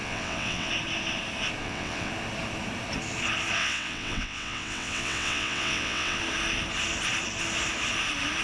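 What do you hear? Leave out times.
Jet ski engine running at speed, a steady drone whose pitch dips briefly several times as the throttle eases, under a constant rush of wind and water.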